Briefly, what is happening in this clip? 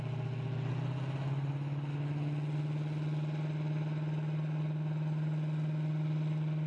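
Heavy demolition machine's diesel engine running hard, its speed rising and falling under load.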